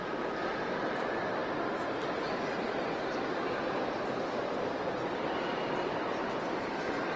hagia sophia, istanbul - Istanbul, hagia sophia
inside the church, may 2003. - project: "hasenbrot - a private sound diary"